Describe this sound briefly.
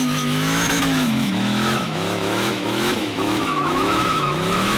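Turbocharged pickup truck doing a burnout and donuts: the engine revs rise and fall over and over while the rear tires squeal in a steady high screech.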